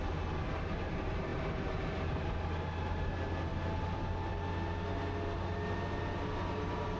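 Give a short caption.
Daimler Ferret Scout Car's Rolls-Royce B60 straight-six petrol engine and drivetrain running under way at road speed, with several steady whining tones that drift slowly in pitch as the speed changes.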